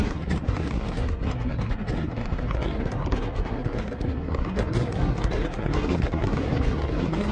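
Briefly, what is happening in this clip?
Wind buffeting the microphone over a motorcycle engine running at road speed.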